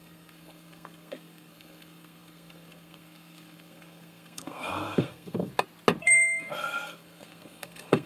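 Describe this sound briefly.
A steady low hum.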